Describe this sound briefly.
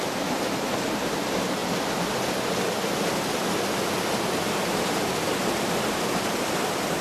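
Waterfall on a small river, white water rushing through a narrow rock chute in a steady roar.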